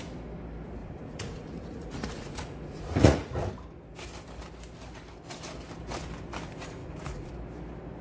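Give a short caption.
Aluminium foil crinkling and crackling in irregular bursts as it is pressed over a glass baking dish.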